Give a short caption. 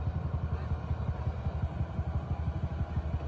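Rice combine harvester's diesel engine running steadily, a dense low rumble with rapid even pulsing, as the machine works through deep mud.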